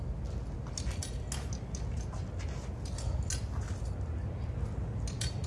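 Scattered light scuffs and clicks from footwork on asphalt and handling of a guandao polearm, the loudest nearly three and a half seconds in, over a low steady outdoor rumble.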